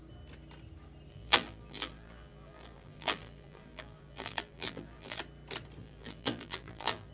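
Clicks and clunks from the Sigma short shift kit linkage on a 2002 Volkswagen Jetta's five-speed gearbox as the shifter is worked during adjustment: irregular sharp metallic clicks, the loudest about one and a half seconds in, over a steady low hum.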